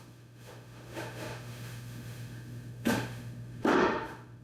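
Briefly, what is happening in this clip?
Large kitchen knife chopping into a goat carcass: five heavy chops in two groups.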